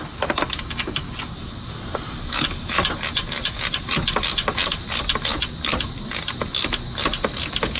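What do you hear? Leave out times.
Scattered metallic clinks and knocks from hands and tools working around the engine.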